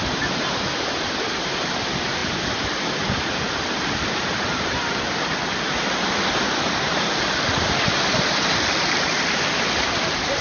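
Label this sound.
ocean surf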